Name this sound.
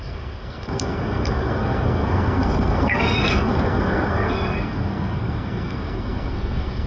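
traffic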